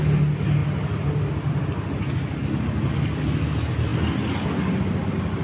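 Yamaha XMAX 250 scooter's single-cylinder engine idling steadily, with a motorcycle passing on the road near the end.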